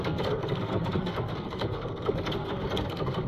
Florac, France - Spring fence
A spring fence, recorded with contact microphones. Using this fence makes some strange noises.
29 April, 13:10